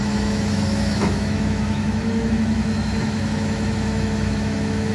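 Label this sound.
excavator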